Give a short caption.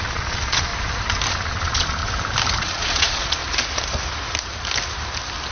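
Tea bushes being hand-picked: a scatter of sharp little snaps and clicks as the tender shoots are plucked, with leaves rustling, over a steady low rumble.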